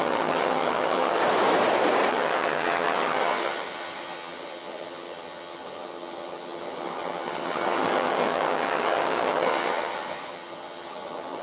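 Ocean surf: two waves swell, break and wash back, about six seconds apart. The first is the louder.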